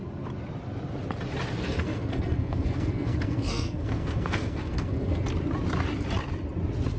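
Steady low rumble of wind buffeting the microphone, with rustling and light knocks as bags and bottles are handled on the car's back seat and floor.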